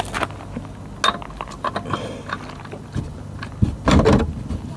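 Metal hand tools clinking and knocking under a car as a socket extension is worked on the oil filter to take it off, with a few louder knocks about three and a half seconds in.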